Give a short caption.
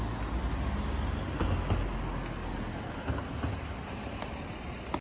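Roadside traffic noise: cars running past on a street.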